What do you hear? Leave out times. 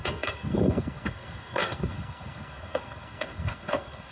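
Scattered plastic clicks and knocks as a lawn mower's plastic fuel tank and recoil starter housing are worked back into place on the engine by hand.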